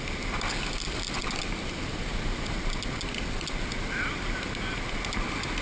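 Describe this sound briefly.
Scattered light clicks and ticks from a fly reel and line as a hooked gar is played on a fly rod, over a low steady rumble.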